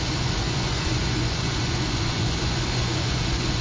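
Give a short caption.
EF210 electric freight locomotive standing with its equipment running, giving a steady, loud electric hum with a constant low drone and high whine.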